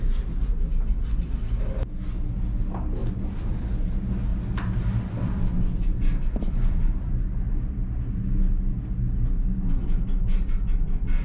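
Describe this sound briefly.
Steady low rumble and hum inside a moving Doppelmayr gondola cabin as it travels along the haul rope, with a few short clicks and knocks in between.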